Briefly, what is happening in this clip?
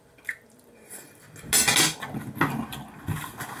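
Spoon and dishes clinking and clattering now and then during a meal, in short separate knocks.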